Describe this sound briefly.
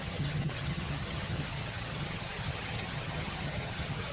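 Outdoor breeze ambience: a steady soft hiss.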